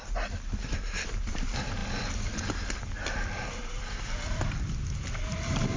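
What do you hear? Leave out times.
Electric mountain bike being ridden over a snowy dirt trail, heard from a bar-mounted camera: a steady low rumble of tyres and wind on the microphone, with a constant patter of clicks and knocks from the bike rattling over the bumps.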